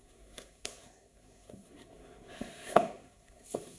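Hands opening a small cardboard product box, sliding out the inner tray, with light rustling and a series of small knocks and taps of the box against a cutting mat. The two loudest knocks come about three seconds in and just before the end.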